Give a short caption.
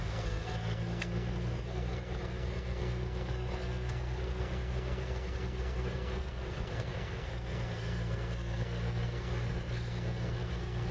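Land Rover Series III engine and drivetrain noise heard from inside the cab while driving.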